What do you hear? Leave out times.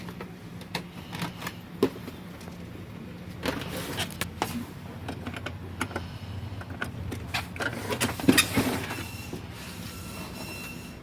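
Brother DCP-T700W inkjet printer powering up and running its initialization cycle.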